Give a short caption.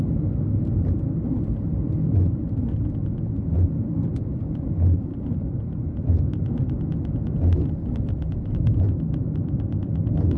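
Car driving in rain, heard from inside the cabin: steady low road and engine noise, with scattered light ticks of raindrops striking the windscreen.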